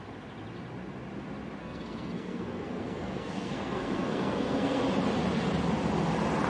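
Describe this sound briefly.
Metre-gauge diesel locomotive and its train running past at close range.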